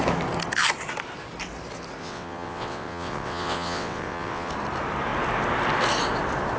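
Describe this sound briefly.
Small handling noises at a motorcycle's handlebar controls: sharp clicks and rubbing as hands work at the clutch lever and switch housing.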